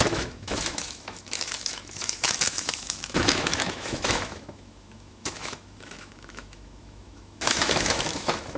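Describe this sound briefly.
Paper fast-food bags rustling and crinkling as boxes and wrapped food are pulled out and set down on the table, in bursts with short pauses. A low steady hum runs underneath.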